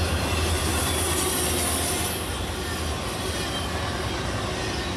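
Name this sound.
train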